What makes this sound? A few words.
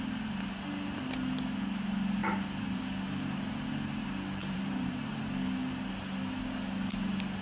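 lock pick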